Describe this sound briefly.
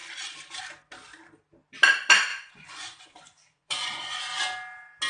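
Slotted metal spatula scraping and knocking against a metal wok as it stirs a wet spice paste, in uneven strokes with a short metallic ring.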